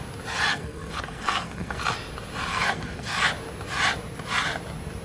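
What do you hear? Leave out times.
Pet grooming brush drawn through a small dog's curly fur.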